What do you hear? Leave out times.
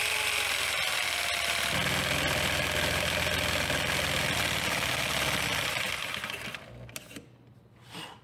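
Corded jigsaw (saber saw) with a reverse-tooth, down-cut blade sawing through a sheet of white paneling.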